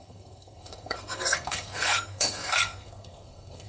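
Steel spoons and a ladle clinking and scraping against a steel cooking pot and a small steel tempering pan as the tempering is scraped into the gasi and stirred. There is an irregular run of clinks from about a second in to nearly three seconds.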